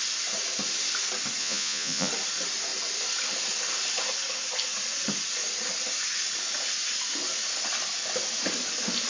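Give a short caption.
Kitchen faucet running into a stainless steel sink as a gallon paint can is rinsed out under the stream and scrubbed inside with a rag, with a few short knocks of the can against the sink. The water runs steadily.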